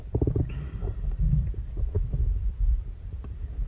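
Underwater sound of a scuba diver's breathing gear heard through the camera housing: a low rumble with irregular bubbling pops and crackles, and a short hiss of gas about a second in.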